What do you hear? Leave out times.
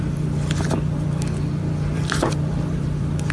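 Thick slime being squeezed and poked by hand in a glass bowl, giving a handful of sharp pops and clicks.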